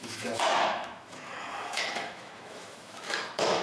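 A cardboard USPS Priority Mail box being pulled open, its glued flap tearing away from the adhesive. There are three tearing bursts: the strongest about half a second in, a smaller one around two seconds, and a sharp one near the end.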